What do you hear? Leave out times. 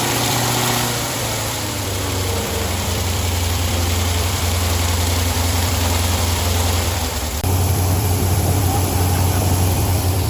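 Large 13-litre, 780-cubic-inch high-compression piston engine and propeller of a bush plane running on the ground.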